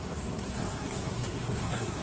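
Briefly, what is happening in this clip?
Indistinct voices of people talking across a gym, with scattered knocks and thuds from rubber balls rolled and caught on a hardwood floor.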